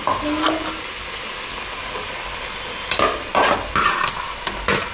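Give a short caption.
A metal ladle scraping and knocking against a hammered steel bowl and a metal pot as food is tipped in and stirred, with a steady sizzle of food frying in the pan underneath.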